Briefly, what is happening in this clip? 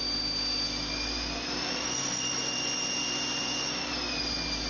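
Haas ST10Y CNC lathe cutting an aluminum nut: a steady machine hum with a few short scrapes of the tool on the part.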